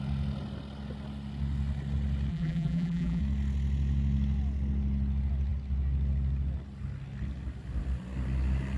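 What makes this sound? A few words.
aircraft engine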